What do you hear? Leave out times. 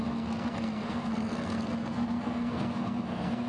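Chevrolet Silverado diesel pickup pulling a weight-transfer sled, its engine held at high revs under heavy load. The engine pitch stays steady, with a faint high whine over it.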